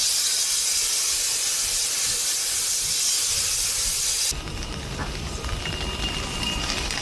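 Steam locomotive letting off steam in a loud, steady hiss. The hiss cuts off abruptly about four seconds in, giving way to a quieter low rumble with a few light knocks.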